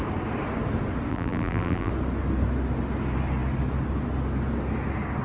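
Steady low rumble and hiss of motor-vehicle noise, swelling slightly now and then.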